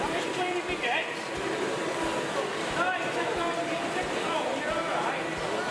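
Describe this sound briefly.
Steady hum of a running wood lathe and its dust extractor, under indistinct chatter from many people in a large hall.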